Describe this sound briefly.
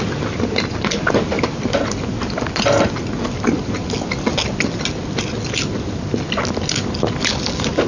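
Close-miked biting and chewing of crispy fried chicken: irregular crisp crunches of the breading.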